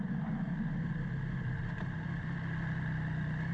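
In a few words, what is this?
motorcycle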